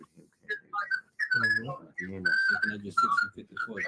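A person talking, the voice thin with a whistling edge to it, after a short pause at the start.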